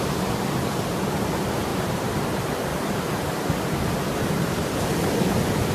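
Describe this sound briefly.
Sea surf breaking and foaming up a sandy beach: a steady rush of water that swells each time a wave breaks.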